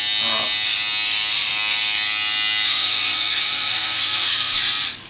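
Electric shaver buzzing steadily as it is run over a man's chin to shave off his beard, stopping abruptly about five seconds in.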